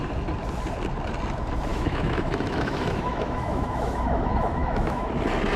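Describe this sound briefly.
Steady city traffic noise, with a thin steady high tone held over it.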